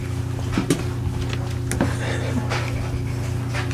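A quiet room with a steady low hum, broken by a few faint short sounds from a baby crawling on carpet: one about a second in, one at two seconds and one near the end.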